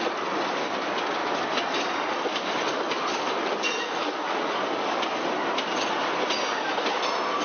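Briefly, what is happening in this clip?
Freight train's tank cars rolling slowly past: a steady rumble of steel wheels on rail, with clacks at the rail joints and short high wheel squeaks now and then.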